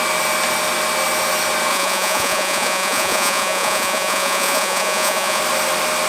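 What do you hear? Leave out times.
Electric valve grinder running steadily while Model T engine valves have their stem tips ground down on its stone, taking out extra height so that adjustable lifters will work.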